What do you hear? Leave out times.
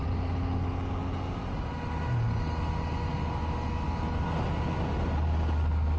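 Motorcycle engine running at a steady cruise, with wind rush over the microphone.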